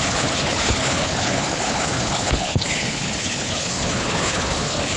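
Steady rushing of a small waterfall spilling into a rock pool, with a few sharp clicks, the loudest just under two and a half seconds in.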